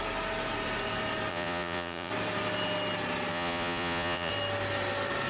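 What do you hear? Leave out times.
Jakobsen SJ-12 surface grinder's grinding wheel and spindle coasting down after switch-off: a steady whir whose tones slowly fall in pitch, letting the spindle bearings be heard.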